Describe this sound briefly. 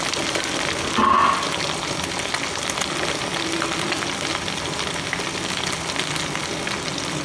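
Egg frying with cubes of idli in a pan, a steady sizzle.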